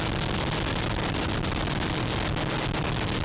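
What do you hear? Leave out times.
Loud, steady wind rush and engine noise on a camera mounted on a vehicle travelling at road speed.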